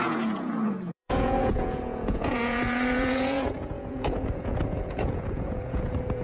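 Nissan GT-R's engine revving up on the move, then a steadier engine note broken by sharp cracks and pops from the exhaust as it shoots flames.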